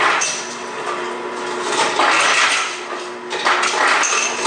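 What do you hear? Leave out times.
Groceries being put away at a refrigerator: items clinking and knocking against each other and the shelves, with rustling in between.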